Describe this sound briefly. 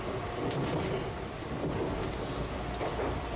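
Meitetsu 6000 series electric train running: a steady rumble of wheels on the rails, with a few sharp clicks at rail joints.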